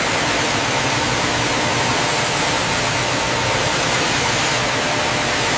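CNC milling machine cutting a metal block under flood coolant: a steady, even hiss of spraying coolant with faint steady tones from the machine underneath.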